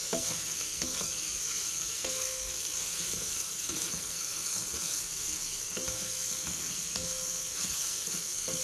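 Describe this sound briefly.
Pork ribs and sliced onions sizzling in oil in a wok, with a steady high hiss. A wooden spatula stirs them, knocking and scraping against the pan at irregular moments.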